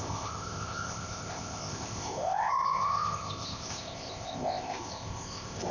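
Distant siren wailing: several rising wails that climb and then hold a steady pitch. The loudest comes a little before halfway, and another begins near the end.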